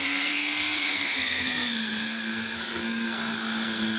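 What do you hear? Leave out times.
Electric concrete needle (poker) vibrator running, its handheld motor whining steadily through the flexible shaft.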